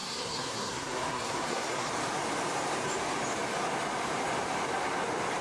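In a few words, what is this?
subway train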